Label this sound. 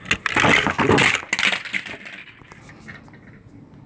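handling noise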